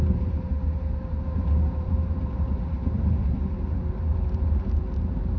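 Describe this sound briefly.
Running noise of a Busan Metro Line 4 rubber-tyred light-rail train cruising along its guideway, heard from inside the front car.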